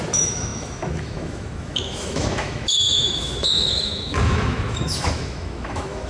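Basketball game sounds in a gym: several short, high-pitched sneaker squeaks on the court floor, loudest about three to four seconds in, with a ball bouncing and echoing in the hall.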